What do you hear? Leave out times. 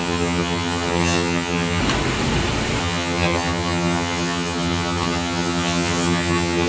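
Chicken pieces deep-frying in a large pot of bubbling oil, a steady sizzle.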